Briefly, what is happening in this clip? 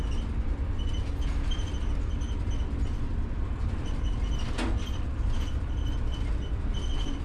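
Ride noise inside the rear compartment of a moving ambulance van: a steady low engine and road rumble with a faint high whine that comes and goes.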